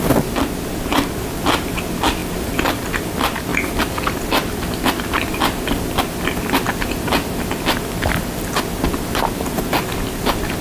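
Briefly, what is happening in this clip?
Close eating sounds.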